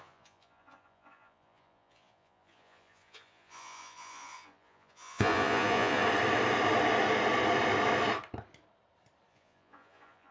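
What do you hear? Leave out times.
Handheld gas torch flame hissing steadily on a copper pipe joint, heating it to sweat solder into the fitting.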